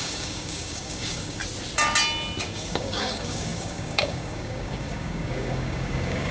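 Food sizzling in a pan while it is stirred, with metal utensils clinking against the pan: a ringing clank about one and a half seconds in and a few sharper knocks after it, over a low steady hum.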